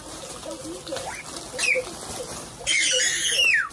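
Plastic shopping bag and product packaging rustling and crinkling as items are handled, loudest in a burst of under a second about three seconds in.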